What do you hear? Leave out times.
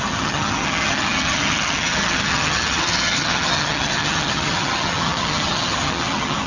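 Road traffic.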